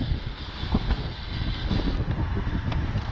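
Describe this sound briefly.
Wind buffeting the microphone of a camera on a moving road bike, over the rumble of tyres on asphalt.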